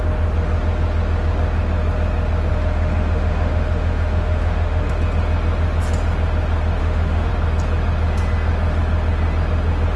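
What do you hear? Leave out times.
Steady low hum of a standing diesel hybrid railcar idling at the platform.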